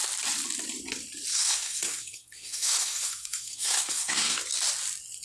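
Footsteps crunching and rustling through dry bamboo leaves and twigs, an irregular crunch about once a second.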